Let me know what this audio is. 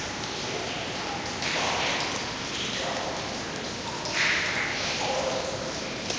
A recording I made inside a very wet welsh slate mine.